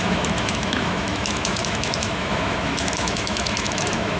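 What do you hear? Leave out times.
Paint marker being shaken, its mixing ball rattling inside as quick runs of sharp clicks, in several short bursts, over a steady background hiss.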